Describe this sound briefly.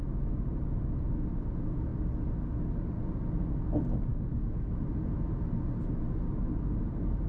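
Car driving on a road: steady low rumble of engine and tyre noise.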